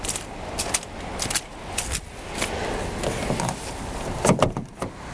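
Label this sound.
car door handle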